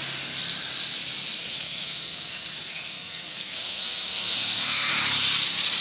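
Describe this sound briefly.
Steady rain hiss on a wet road.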